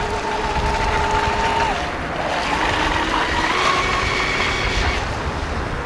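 Radio-controlled racing powerboat's motor whining at speed over the hiss of water and wind. Its pitch steps down about one and a half seconds in, then runs higher again near the middle as the boat speeds away.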